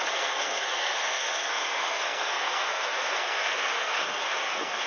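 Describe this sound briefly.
Sea surf breaking and washing over shore rocks: a continuous rushing wash that slowly swells and eases.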